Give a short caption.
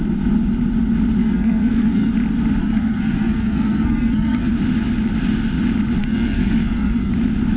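Steady wind rush and tyre rumble from a time-trial bicycle rolling fast on asphalt, picked up by a bike-mounted GoPro 3, with a strong low drone.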